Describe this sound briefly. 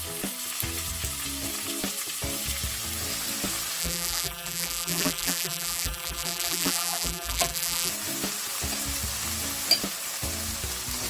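Strips of marinated pork sizzling as they fry in hot groundnut oil in a nonstick wok, being turned and stirred, with a few sharp clicks of utensils on the pan.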